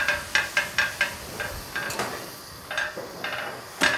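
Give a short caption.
Light metallic clicks and taps of a flat griddle pan against the gas hob as kesra flatbread is turned over on it by hand.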